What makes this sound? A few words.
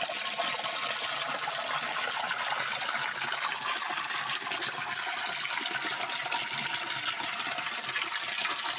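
pouring water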